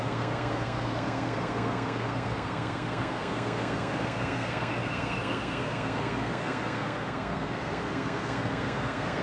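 Steady city street traffic: passing cars and other vehicles, with a steady low engine hum underneath. A faint, brief high tone comes in about four and a half seconds in.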